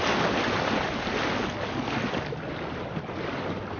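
Steady rushing of wind on the microphone mixed with small lake waves lapping close by, with a single sharp knock about four seconds in.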